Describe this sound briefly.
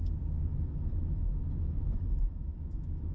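Car cabin noise while driving at low city speed: a steady low rumble of engine and tyres on the road, heard from inside the car. The automatic gearbox shifts down through the gears.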